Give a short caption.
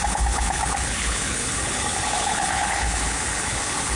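Steady hiss of water along the ride's boat channel.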